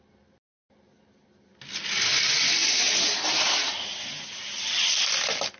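Hot Wheels Mario Kart toy karts rolling down orange plastic Hot Wheels track: a rattling rush of about four seconds, ending in a few sharp clacks, after which it stops abruptly.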